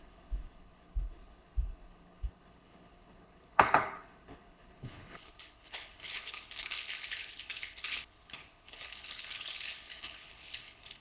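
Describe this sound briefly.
Aluminium foil being torn and crinkled by hand over the tops of glasses.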